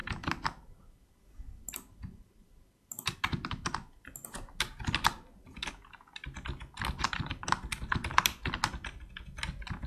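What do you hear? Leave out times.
Typing on a computer keyboard: quick runs of keystrokes.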